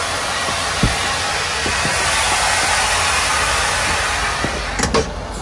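Compressed air hissing out steadily as the truck's air is let down. The hiss drops off about four and a half seconds in, followed by two sharp knocks.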